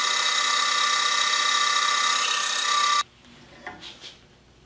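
Band saw running steadily while a wood strip is sliced into small trapezoid blocks. The sound cuts off suddenly about three seconds in, leaving a few faint light knocks of the small wooden pieces being handled.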